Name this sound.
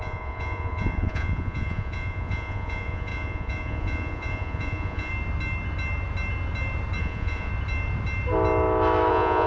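train horn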